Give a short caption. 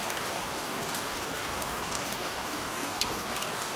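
Steady rain falling on a surface, an even hiss with many small drop ticks scattered through it.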